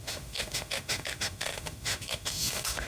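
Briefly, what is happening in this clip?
Small scissors snipping through embossed cardstock: a run of quick, irregular snips.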